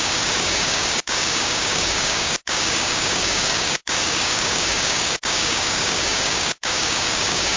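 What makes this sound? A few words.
static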